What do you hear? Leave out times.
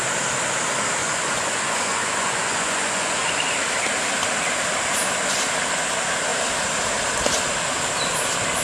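Tropical forest ambience: a steady high insect drone and scattered short bird chirps over a constant soft background hiss.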